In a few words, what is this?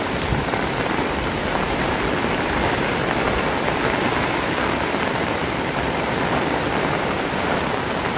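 rain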